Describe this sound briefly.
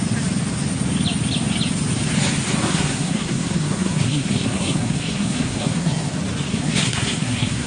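Steady outdoor background noise with scattered short, high chirps throughout.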